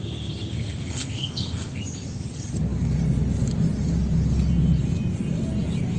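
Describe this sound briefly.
Small birds chirping now and then over a steady low rumble outdoors.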